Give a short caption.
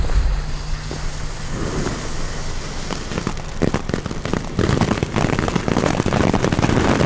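Pyroland Samurai Soul small ground fountain firework, lit by its fuse.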